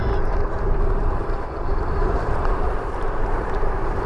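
Riding noise of an Espin Sport e-bike rolling along a paved path: wind buffeting the microphone and tyre rumble, with a steady hum under it.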